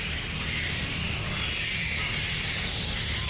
Soundscapes > Urban
Hundreds of flying foxes (acerodon jubatus) at Puerto Galera. (take 5) I made this recording at dusk, in Puerto Galera (Oriental Mindoro, Philippines) while hundreds (maybe thousands ?) flying foxes were screaming and flying. In the background, one can hear some noise and hum from the town. Recorded in July 2025 with a Zoom H5studio (built-in XY microphones). Fade in/out applied in Audacity.